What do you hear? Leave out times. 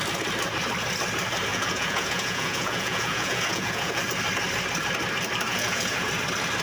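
Fishing boat's engine running steadily, a loud low drone that doesn't change.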